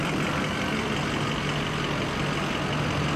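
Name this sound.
truck engine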